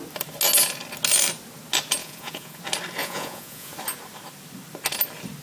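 Handmade metal fishing hooks clinking against each other and being set down on a wooden tabletop: a quick cluster of sharp metallic clicks about half a second in, then scattered lighter taps, with two more sharp clicks near the end.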